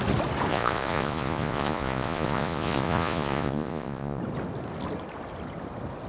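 Choppy river water splashing and rushing around a sea kayak, with some wind on the microphone. About three and a half seconds in, the hissing drops suddenly to a quieter, duller wash of water.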